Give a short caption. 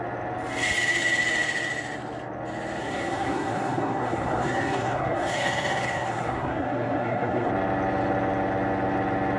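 Wood lathe running with a steady hum while a turning chisel cuts a large wooden mortar blank, giving repeated bursts of scraping as the tool bites the spinning wood.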